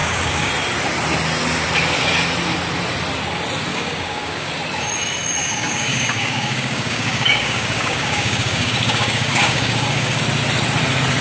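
Outdoor background noise with a low running hum of a motor vehicle, and a short click about seven and a half seconds in and another about nine and a half seconds in.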